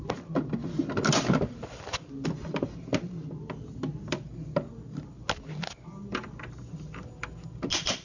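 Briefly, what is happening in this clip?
Plastic clicks and knocks from a toy washing machine being handled.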